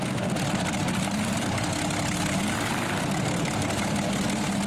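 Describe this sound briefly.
A Rolls-Royce Merlin V12 aero engine and a radial aero engine running together on ground test stands, propellers turning. The sound is a loud, steady engine drone whose pitch wavers slightly up and down.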